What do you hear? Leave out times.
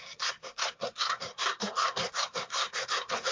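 Scissors snipping through a sheet of paper to cut off a long strip.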